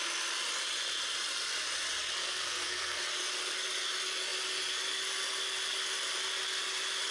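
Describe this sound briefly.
Cordless reciprocating saw running steadily, its blade cutting into a bird carcass.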